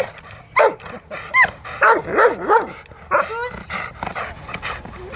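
Rottweiler barking repeatedly, about eight barks in the first four seconds, some of them higher and yelping, then quieter.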